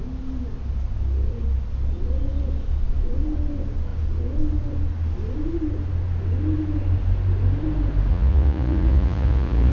Perugia, Italy - pigeons
pigeons, street ambience, traffic